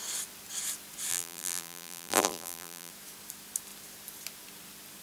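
Fine-tip glue pen scratching along a narrow cardstock strip in four or five short strokes, then a single sharp knock a little before two and a half seconds in, followed by a couple of faint ticks.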